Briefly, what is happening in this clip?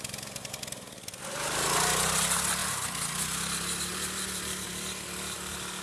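Harbor Freight Predator 212 single-cylinder four-stroke engine on a go-kart, revving up and easing off again and again as the kart is driven.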